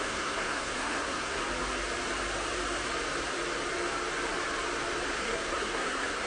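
Hair dryer running steadily at an even pitch.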